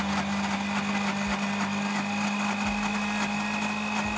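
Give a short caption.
Philips countertop blender motor running at a steady pitch under load, chopping thick fish paste.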